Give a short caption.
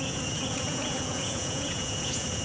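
Forest insects in a steady chorus, several high buzzing tones held throughout, one of them finely pulsing.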